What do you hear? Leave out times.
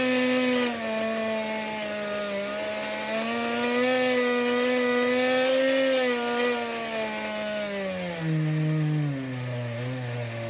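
Pro .15 two-stroke nitro glow engine running on a bench with its throttle worked by hand.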